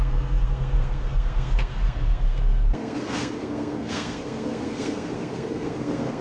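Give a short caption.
John Deere tractor's diesel engine running steadily, with a few short knocks.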